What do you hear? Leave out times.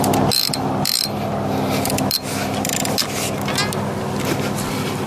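Baitcasting fishing reel being cranked against a hooked fish.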